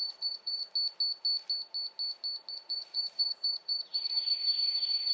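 Laser level detector beeping rapidly at one high pitch, about six or seven beeps a second, then switching to a steady tone near the end, the signal that it has found the laser beam's on-grade line.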